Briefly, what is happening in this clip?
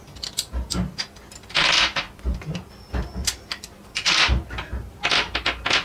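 Hands working a plastic universal air-conditioner remote and prying its AA batteries out of the battery compartment.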